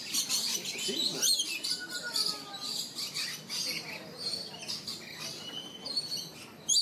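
A flock of lories and lorikeets calling: many short, shrill calls overlapping without a break, with a loud pair of calls near the end.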